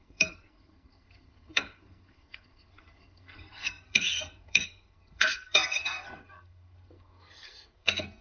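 Knife and fork clinking and scraping on a dinner plate while eating: a scattering of sharp clicks, with a busy run about three and a half to five and a half seconds in and another near the end.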